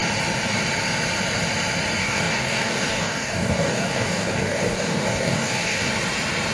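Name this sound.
torch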